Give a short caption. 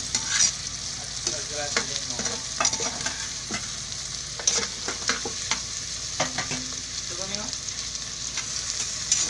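Onion, garlic, ginger, tomato and lemongrass sautéing in a large aluminium pot, sizzling steadily, while a metal ladle stirs them, scraping and clinking against the pot again and again.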